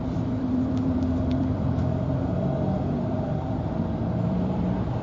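An engine running steadily: a low drone with a few held tones that shift in pitch now and then.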